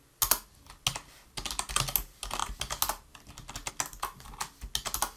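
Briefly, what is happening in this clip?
Typing on a computer keyboard.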